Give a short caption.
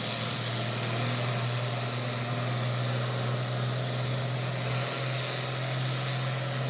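International Harvester 1066 Turbo farm tractor's diesel engine running hard under full load, pulling a weight-transfer sled.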